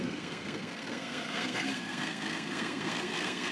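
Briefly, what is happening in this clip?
Engines of large radio-controlled model aircraft running on the ground with propellers turning.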